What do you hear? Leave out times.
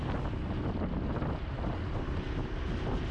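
Honda Super Cub C125's 125 cc single-cylinder four-stroke engine and exhaust running on the move, its pitch shifting a little with the throttle, under steady wind rushing over the microphone.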